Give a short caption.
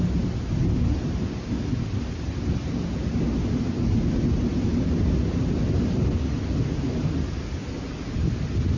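Steady rain.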